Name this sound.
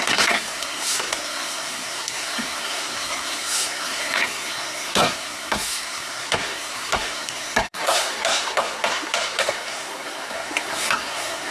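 knocking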